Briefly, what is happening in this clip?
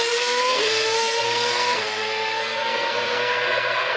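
Lotus Renault R31 Formula One car's V8 engine at high revs, the pitch stepping with each gear change.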